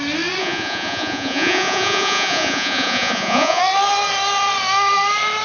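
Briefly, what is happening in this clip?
HPI Trophy 3.5 nitro buggy's small two-stroke glow engine, geared with a long clutch bell, running hard around an asphalt track.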